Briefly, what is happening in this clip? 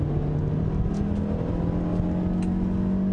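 Car engine heard from inside the cabin, running at low revs: its pitch climbs slowly.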